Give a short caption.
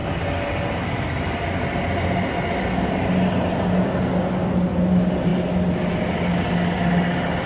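A steady, loud rumble of a passing vehicle or vehicles, with a low engine-like hum that shifts slowly in pitch.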